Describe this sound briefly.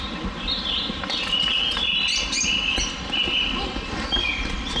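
Small birds chirping and singing: many short, high chirps and quick falling whistles, several birds calling over one another.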